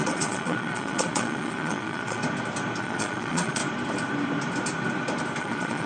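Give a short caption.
Light, irregular clicks and taps of metal wire shelving being handled, as hands fit and adjust the top of the frame, over a faint steady tone.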